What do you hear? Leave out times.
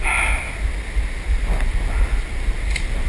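Low, steady rumble of wind on the microphone.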